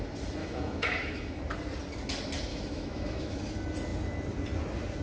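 Berlin U-Bahn train standing at the platform with its doors open, giving a steady low rumble and hum in the underground station. A few short sharp clicks and hisses stand out, the strongest about half a second in.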